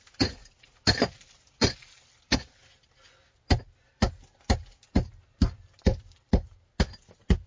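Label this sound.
pickaxe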